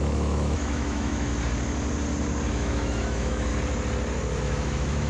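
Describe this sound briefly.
Wood chipper and Bobcat mini excavator engines running steadily as the excavator's grapple feeds brush into the chipper, the sound shifting a few times.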